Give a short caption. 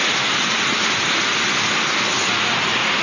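Waterfall cascading over a broad rock face: a steady rushing of falling water.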